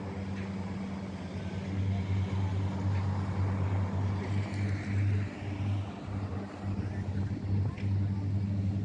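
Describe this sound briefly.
A steady low engine hum, like a vehicle running nearby, with street noise and voices around it.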